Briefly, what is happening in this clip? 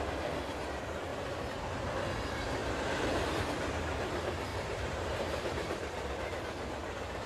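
Freight cars of a passing train rolling by, their steel wheels running steadily on the rails.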